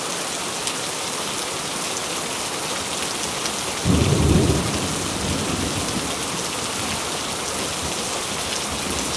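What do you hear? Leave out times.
Steady rain falling.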